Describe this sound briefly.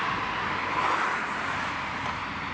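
Steady road traffic noise, with a few short sharp knocks.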